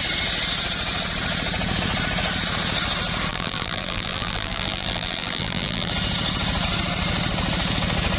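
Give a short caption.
Engine-driven homemade circular saw bench running steadily while its blade rips lengthwise through a mahogany log.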